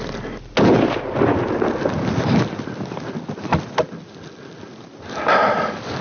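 A single hunting rifle shot about half a second in, its report rolling away in a long echo. A few seconds later come two short sharp clicks.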